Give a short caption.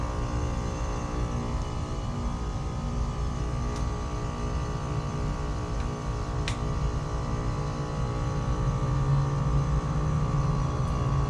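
Lennox Merit 14HPX heat pump outdoor unit running just after a defrost cycle, back in heat mode: a steady hum of the compressor and top fan with several held tones.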